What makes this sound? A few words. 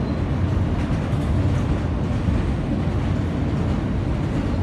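subway train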